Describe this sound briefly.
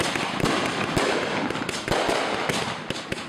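Fireworks display.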